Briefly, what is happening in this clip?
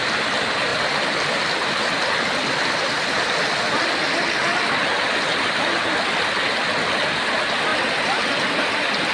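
Shallow, fast-flowing stream water rushing and splashing over rocks and pebbles in a steady rush.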